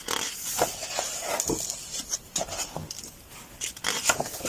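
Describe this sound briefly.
Paper pages of a paperback coloring book being turned and pressed flat by hand: faint, irregular rustles and swishes of paper with occasional sharp flicks.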